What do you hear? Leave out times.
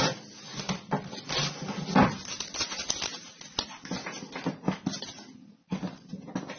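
Glued paper pattern being peeled and torn off a scroll-saw-cut plywood fretwork panel: uneven bursts of ripping and rustling paper with a few short pauses.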